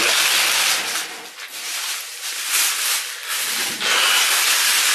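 Crinkling and rustling of something being handled close to the microphone, coming and going in waves and loudest in the last second and a half.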